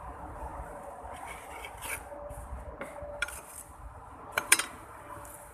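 Handling sounds at a table: a few light clicks of small hard objects knocking together, the loudest a quick pair of clicks about four seconds in.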